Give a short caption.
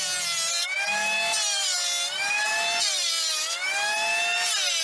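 Electric hand planer starting up and cutting wood in repeated passes.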